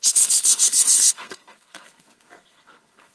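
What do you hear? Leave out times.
A hog-hunting dog panting hard in three rapid bursts of quick, breathy puffs. The first burst ends in a brief whine.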